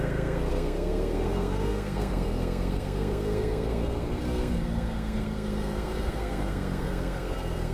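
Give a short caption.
Motorcycle engine running.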